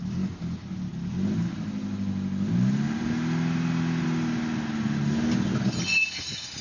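Engine of a WWII Weasel tracked vehicle running, revving up with a rising pitch about three seconds in and holding there. The engine sound drops away about six seconds in, and brief metallic clinks follow near the end.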